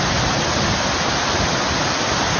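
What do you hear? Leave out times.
Water pouring over a stepped stone cascade fountain, a steady rushing hiss.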